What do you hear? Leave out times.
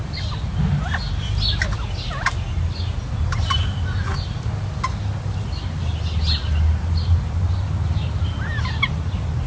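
Northern bobwhite quail calling very softly with short low notes, among scattered higher chirps and the light ticking and rustling of birds moving through dry twigs and leaves.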